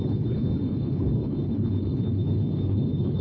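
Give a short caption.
Steady cabin drone of a turboprop airliner's engines and propellers in cruise, a heavy low hum with a thin steady high whine above it.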